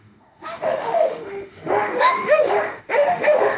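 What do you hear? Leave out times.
Dog barking, yipping and whining in a long, rapid run of short calls.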